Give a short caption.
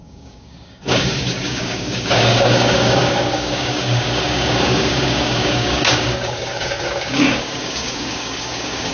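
GE top-load washer starting its rinse phase.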